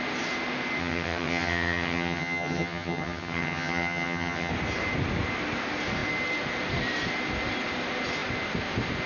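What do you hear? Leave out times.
Band sawmill machinery running steadily.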